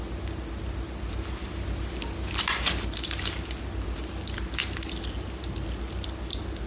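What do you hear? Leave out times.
Slime squeezed and stretched by hand, making wet, sticky clicks and pops as it pulls apart and air pockets burst, with quieter squishing between a handful of sharper pops.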